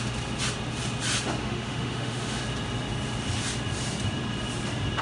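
Steady low hum of butcher-shop machinery, with faint wet rustles and small clicks as lamb casing is worked onto a sausage stuffer's horn, and one sharper click near the end.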